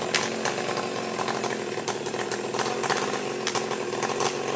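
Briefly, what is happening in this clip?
Gas chainsaw cutting into a tree trunk, the engine revving and labouring.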